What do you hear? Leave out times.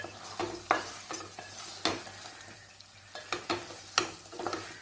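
A spatula stirring and scraping chicken curry in a metal pot, in bunches of clinks and scrapes against the pot with quieter gaps between, over the sizzle of the frying masala.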